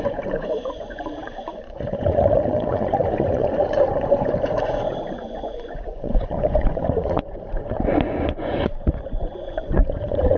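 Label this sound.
scuba regulator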